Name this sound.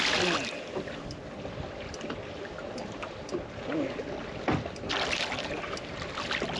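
fish splashing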